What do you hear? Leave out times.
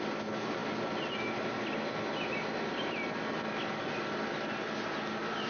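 Steady mechanical background hum.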